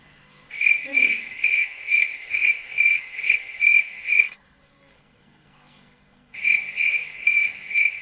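A cricket chirping steadily, about two and a half chirps a second. It stops abruptly for about two seconds midway, then starts again.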